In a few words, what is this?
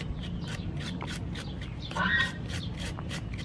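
julienne peeler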